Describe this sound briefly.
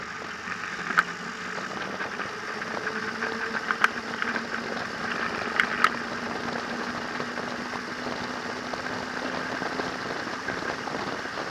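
Trike engine running under way.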